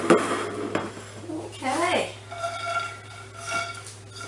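Plates set down on a countertop with a clatter, then a metal frying pan of toasted pecans scraped across an electric stovetop, the pan ringing steadily as it slides.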